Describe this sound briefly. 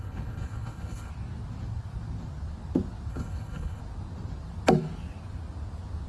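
An axe chopping into a fallen log.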